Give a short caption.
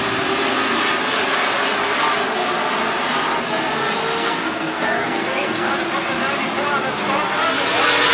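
A pack of late model stock cars racing on a short oval, their V8 engines rising and falling in pitch as they lap.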